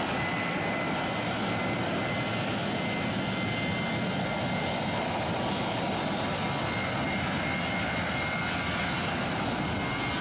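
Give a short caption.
Boeing 737-800 with two CFM56-7B turbofan engines at takeoff thrust.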